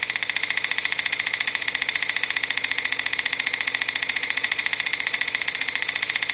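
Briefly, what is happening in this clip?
Film projector running: a steady, rapid mechanical clatter of film being pulled through the gate.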